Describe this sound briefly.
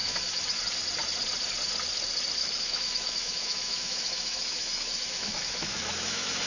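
VAZ-2109 engine running, heard from inside the engine bay as a steady mechanical hum.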